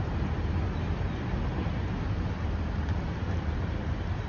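Freight train of empty flatcars rolling past: a steady low rumble of wheels on rail, with wind on the microphone.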